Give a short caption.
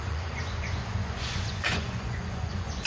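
Hand hoe (cangkul) chopping into the earth of a ditch.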